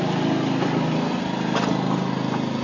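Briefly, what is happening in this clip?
An engine running steadily.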